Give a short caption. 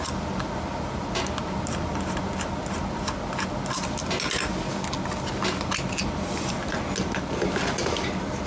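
Small metal clicks and taps from an Abu Garcia Ambassadeur 1500C baitcasting reel being taken apart by hand: a screwdriver at the sideplate screws, and the aluminium sideplate and other metal parts being handled and set down.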